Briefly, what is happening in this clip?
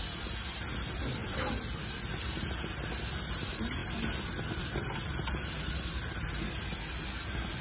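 Ribeye steaks sizzling on a gas grill, a steady hiss.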